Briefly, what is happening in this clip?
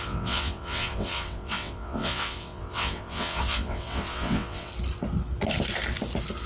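Bare hand mixing bibimbap rice and vegetables in a plastic bowl: a continuous run of soft, irregular squelches and clicks.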